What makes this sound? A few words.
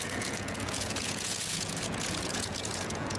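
paper bag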